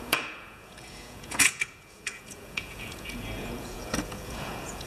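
Five or so sharp metallic clicks and knocks, the loudest about one and a half seconds in, from the metal parts of a Shimano Nexus 3-speed hub being handled during disassembly.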